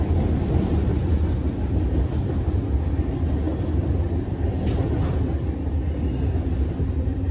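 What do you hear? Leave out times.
BNSF freight train rolling past at close range: a steady, heavy rumble of wheels on the rails.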